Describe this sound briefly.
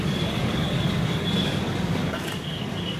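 Steady outdoor roadside background noise: a loud low rumble like traffic.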